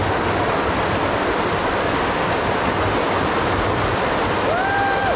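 Steady rush of whitewater from a river rapid.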